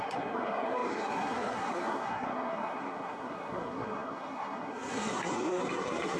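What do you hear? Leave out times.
Wind and road noise from riding an electric kick scooter.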